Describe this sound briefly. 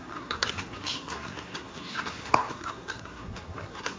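Wooden spoons and chopsticks clinking and scraping against a metal pan and glass bowls, with chewing of mixed rice. A steady low hum runs underneath.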